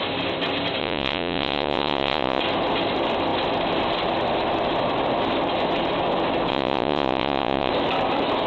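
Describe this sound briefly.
Glass bottle crusher running while bottles are fed in and smashed.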